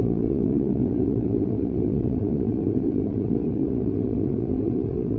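Steady low drone of a de Havilland Canada Dash 8-100's twin turboprop engines and propellers, heard from inside the cabin.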